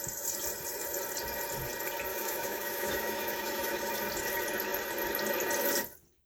Sound effects > Human sounds and actions
Someone urinating in a toilet.